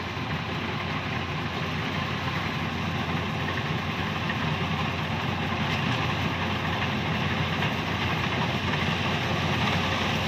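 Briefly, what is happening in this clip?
Yanmar rice combine harvester running as it cuts and threshes standing rice: a steady machine drone that grows louder as it comes closer.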